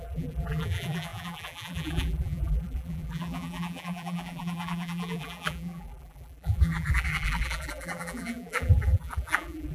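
Fine sandpaper rubbed back and forth over a small glue-hardened, thread-wound spur tip to smooth it, an irregular scratching with a short pause about five and a half seconds in and a few sharp handling clicks.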